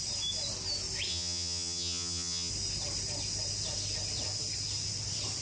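Outdoor yard ambience: a steady high-pitched insect drone with scattered short bird chirps over it.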